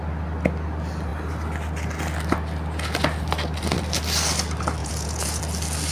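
Paper and thin plastic packaging being handled, rustling and crinkling, loudest in the second half. A couple of light clicks come early, before the rustling builds.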